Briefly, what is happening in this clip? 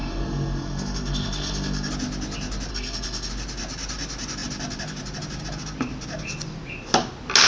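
Charcoal pencil tip scraped and rubbed against paper, grinding charcoal into a small heap of powder.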